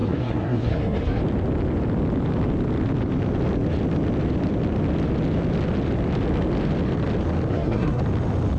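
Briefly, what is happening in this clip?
Honda X-ADV 750 parallel-twin motorcycle cruising at highway speed: a steady low engine drone under heavy wind rush buffeting the microphone.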